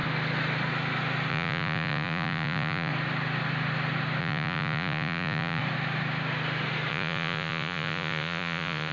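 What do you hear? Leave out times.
Mini rice mill (KD 820 Pro selip mini) running steadily with a loud, even drone as rice is milled.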